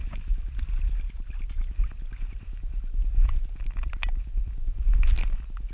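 A Saarloos wolfdog walking through shallow marsh water and wet grass, heard from a camera strapped to her back: a steady rumble and knocking of the mount against her body, with her paws sloshing and splashing. There are a few sharper splashes, the loudest a little after five seconds in.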